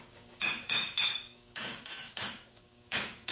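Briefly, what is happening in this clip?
Hammer tapping the cast nose housing of a Delco 37MT starter, fitted on the armature shaft, in quick runs of three to five ringing metallic strikes with short pauses between. The tapping breaks the new bushing in on the shaft so the armature spins freely.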